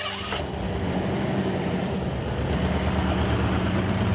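An old pickup truck's engine running, a low steady hum that grows gradually louder.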